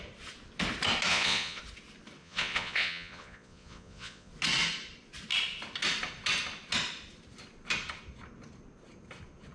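Metal hand tools and loose parts clinking and clacking: about a dozen sharp, irregular knocks, the loudest about four and a half seconds in.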